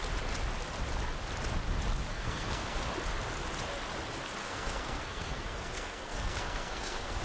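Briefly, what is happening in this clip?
Wind buffeting the microphone in uneven gusts over the steady wash of the sea.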